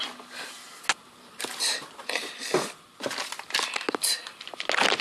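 Packaging being handled and unwrapped: scattered small clicks and rustles, one sharp click about a second in, then a loud burst of crinkling rustle near the end.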